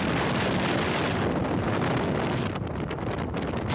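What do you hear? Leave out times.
Loud wind buffeting the microphone on a Ranger bass boat running fast across a lake, coming and going in gusts. Under it are the boat's motor and the hull running on the water.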